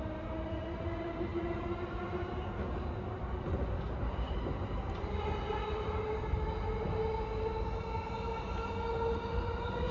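Yamanote Line electric train heard from the driver's cab: a steady rumble of wheels on track under the whine of the traction motors, which climbs slowly in pitch as the train picks up speed, a second, higher whine joining about five seconds in.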